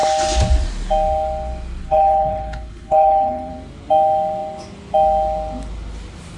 Sound effects > Vehicles
car-engine-starting
Car vehicle engine starting with extra door opening beep indicator.